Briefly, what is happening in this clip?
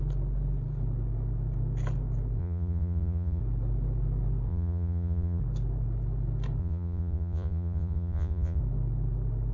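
A steady low rumble and hum, with a few faint, scattered scrapes and ticks of a metal palette knife spreading texture paste on a canvas.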